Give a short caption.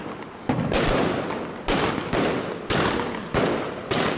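Evolution Fireworks 'The Golden Age' 160-shot cake firing.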